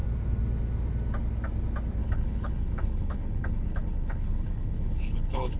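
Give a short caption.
Scania S500 truck's diesel engine running on the move, heard from inside the cab as a steady low drone.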